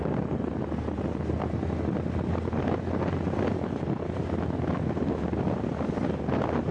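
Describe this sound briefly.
Motorcycle ridden fast, with wind buffeting the microphone over the steady low drone of the engine and the road noise, growing slightly louder.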